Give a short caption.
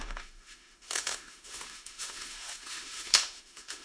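Rustling of a crumpled black cover as it is handled and moved by hand.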